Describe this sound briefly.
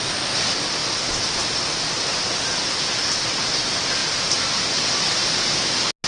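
Steady hiss of hurricane rain and wind.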